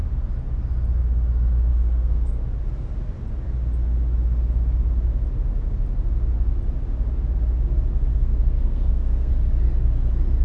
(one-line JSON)
{"title": "cologne, hohenzollernbrücke - midnight ambience /w trains, ship, cyclists, gulls", "date": "2020-09-29 23:45:00", "description": "Köln, Cologne, almost midnight on Hohenzollernbrücke train bridge, trains passing by, a ship below on the Rhein river, cyclists and pedestrians. Remarkable deep drones by the freighter ships.\n(Sony PCM D50, Primo EM172)", "latitude": "50.94", "longitude": "6.97", "altitude": "37", "timezone": "Europe/Berlin"}